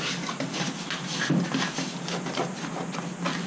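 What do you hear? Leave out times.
Cardboard boxes being handled and opened.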